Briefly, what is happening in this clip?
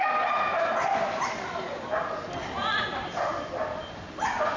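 Border collie barking and yipping excitedly in repeated short bursts while running an agility course, mixed with a person's voice calling.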